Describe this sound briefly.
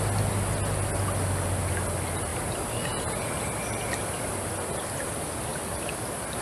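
Rainforest stream trickling steadily.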